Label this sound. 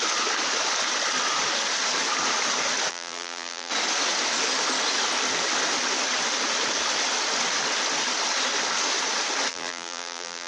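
stream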